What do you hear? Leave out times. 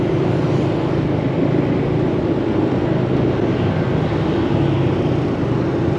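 Steady city street traffic and engine hum heard on the move through a busy motorbike street.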